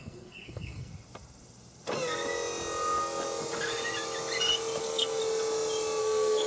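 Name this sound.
seat lift motor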